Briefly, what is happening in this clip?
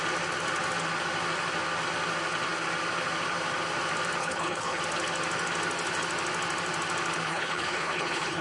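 Bridgeport milling machine's spindle running steadily, turning an edge finder.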